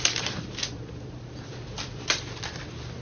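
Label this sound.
packaging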